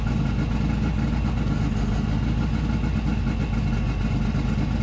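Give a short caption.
Turbocharged VW drag Bug engine idling, heard from inside the car.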